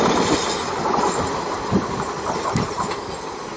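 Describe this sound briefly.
Passenger coaches of an express train rolling past close by, a steady rumble with the wheels clacking over rail joints.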